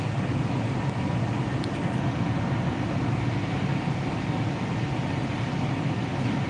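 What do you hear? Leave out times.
Steady low machinery drone with a faint steady hum above it, unbroken throughout.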